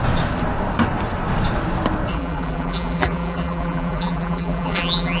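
Steady low rumble of a 2018 Nova Bus LFS diesel bus, heard inside the cabin. Two sharp clicks come about a second and a half and three seconds in, and two short rising squeaks near the end.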